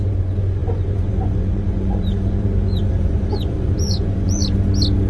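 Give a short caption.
Baby chick peeping.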